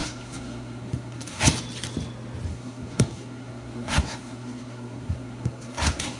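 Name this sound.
knife chopping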